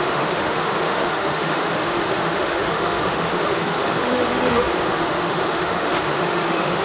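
Honey bees of a freshly caught after-swarm buzzing in a steady hum inside a hive box, with a brief louder drone about four and a half seconds in.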